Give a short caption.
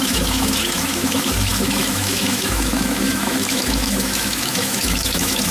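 Water running from a bathroom tap in a steady thin stream into a ceramic sink, splashing.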